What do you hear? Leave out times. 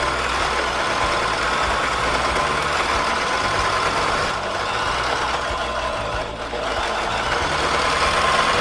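Consew 206RL walking-foot sewing machine running steadily as it stitches through layered strapping, with a steady motor whine.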